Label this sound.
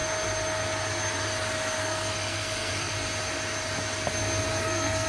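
vacuum motor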